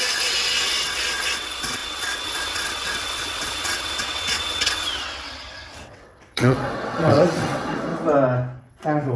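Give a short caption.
Knocks and clatter of installation work.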